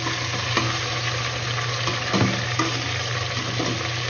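Meat sizzling as it fries in oil in an aluminium pot, stirred with a spatula that scrapes and clicks against the pot now and then.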